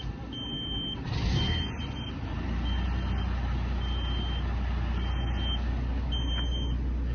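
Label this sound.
truck engine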